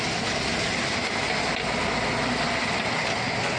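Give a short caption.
Steady background din of an open-air street-food market: a continuous low rumble and hiss.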